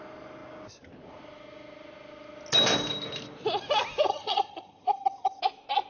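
Hydraulic press holding full pressure with a steady hum. About two and a half seconds in, a sudden loud crack with high metallic ringing as the hardened steel bearing part under the ram gives way. Laughter follows.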